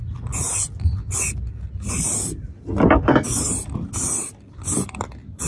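Aerosol spray can of clear lacquer hissing in a quick series of short bursts, about one every half to three-quarters of a second, as the coat goes onto the sword handle. A brief louder knock comes about three seconds in.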